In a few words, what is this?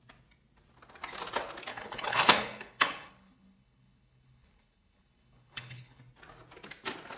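plastic packaging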